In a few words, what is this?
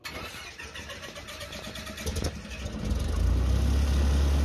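airplane engine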